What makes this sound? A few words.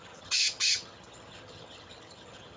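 prinia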